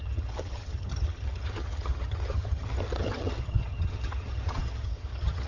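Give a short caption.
Footsteps of two people walking through forest undergrowth and leaf litter, with brush rustling against clothing and gear. Two heavy low thumps come later on.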